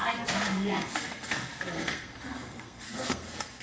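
Indistinct voices talking quietly in a room, with no words clear enough to make out.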